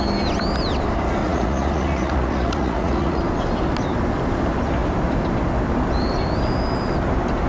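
Steady low outdoor rumble, with a bird giving short high whistled calls near the start and again for about a second around six seconds in.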